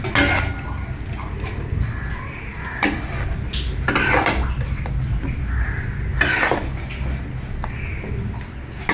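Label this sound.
ladle and pan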